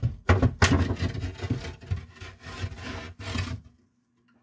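Handling noise: loud rubbing and scuffing right on the camera's microphone as it is moved and covered, stopping about a second before the end.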